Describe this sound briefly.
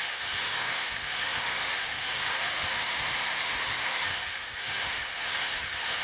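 The electric motor of a Planet Power PH26RE 26 mm hammer drill, running on a test after its forward/reverse switch has been repaired.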